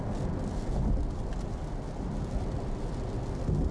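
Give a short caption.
Steady low rumble of tyres on a wet road with rain and water spray, heard from inside a Porsche Taycan Turbo S driving in a downpour.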